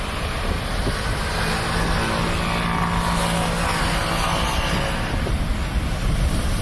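Rough sea surf breaking on rocks and a seawall, with strong wind buffeting the microphone. A faint low hum comes in for a few seconds around the middle, and a wave crashes into spray near the end.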